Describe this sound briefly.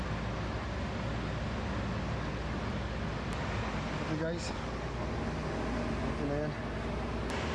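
Steady, loud drone of running air-conditioning machinery, heaviest in the deep bass.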